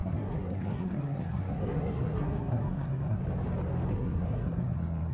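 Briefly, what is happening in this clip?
Motorcycle engine running steadily at a cruising pace, under a dense rush of wind and road noise.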